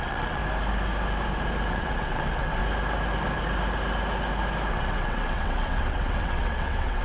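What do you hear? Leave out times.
Diesel passenger train standing with its engines idling: a steady low rumble with a constant whine.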